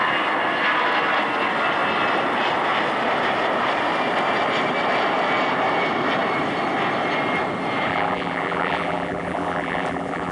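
Jet airliner's twin engines at climb power just after takeoff: a loud, steady rush with whining tones that slowly fade as the plane climbs away. The sound cuts off suddenly near the end.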